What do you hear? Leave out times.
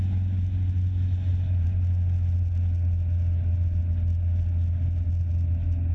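Motorcycle engine running steadily at track speed, heard from an onboard camera with wind rush over the microphone.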